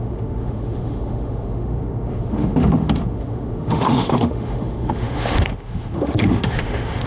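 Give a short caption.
Handling noise in an inflatable fishing boat.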